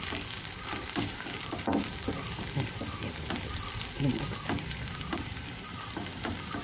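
Sliced shallots and dried red chillies sizzling in hot oil as a tempering in a nonstick kadai. A steel spoon stirs and scrapes them, giving sharp ticks against the pan over a steady frying hiss; the loudest tick comes about one and a half seconds in.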